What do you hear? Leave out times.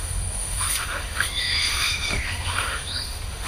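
Birds calling.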